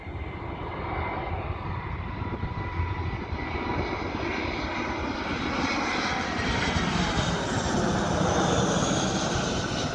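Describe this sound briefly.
Airbus A319-114 jet airliner on final approach.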